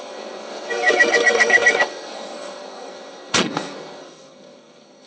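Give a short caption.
A steady electric hum.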